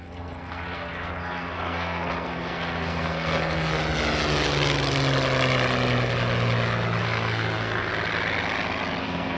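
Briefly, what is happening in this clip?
Rolls-Royce Merlin V12 piston aero engines of Spitfire and Hurricane warbirds flying past.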